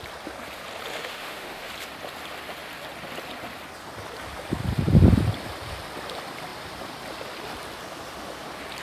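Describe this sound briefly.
Shallow river rushing over stones, with splashing from legs wading through the current.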